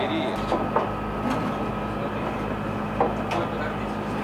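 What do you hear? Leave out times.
Steady drone of a field bakery oven's machinery running.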